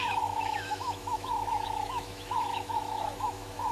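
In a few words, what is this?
animal call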